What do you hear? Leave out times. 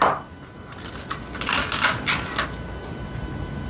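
Plastic packaging crinkling and rustling in the hands as a snack pouch is handled and opened, in irregular bursts.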